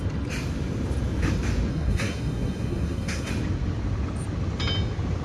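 Vintage railway passenger coaches rolling slowly past, a steady low rumble broken by irregular metallic clicks and clanks from the wheels and couplings, with a brief high metallic ring about five seconds in.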